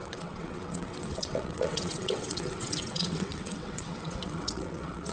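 Boiling water poured from a stainless kettle spout onto scored pork rind on a wire rack, splashing and dripping with many small irregular splats. The water is scalding the rind to open the score cuts for crackling.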